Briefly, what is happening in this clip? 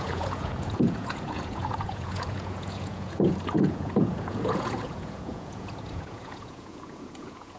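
Canoe being paddled, with paddles dipping and water dripping.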